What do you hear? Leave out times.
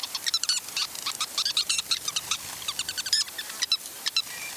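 Sociable weavers chattering.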